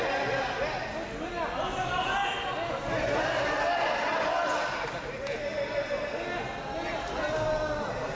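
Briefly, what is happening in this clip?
Many overlapping voices in a large hall: a continuous babble of chatter and calls with no single clear speaker.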